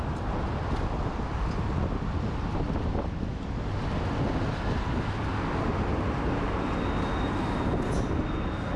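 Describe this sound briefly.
Steady city road traffic: car and van engines and tyres, with a continuous low rumble.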